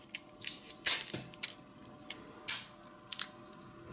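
A counterfeit Xiaomi power bank being taken apart by hand: a string of about ten irregular sharp clicks and taps as its plastic casing and dummy cells are handled on a tabletop.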